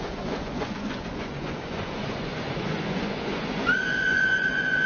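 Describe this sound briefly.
Steam locomotive and its train of coaches passing close by, with steady wheel and train noise.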